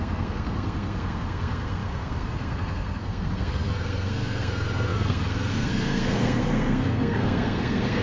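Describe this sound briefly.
Kawasaki 400 naked motorcycle under way: steady engine running with wind and road noise.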